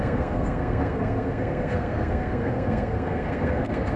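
Toden Arakawa Line streetcar running along the track, heard from inside the cab: a steady rumble of wheels on the rails and running gear, with a few faint clicks.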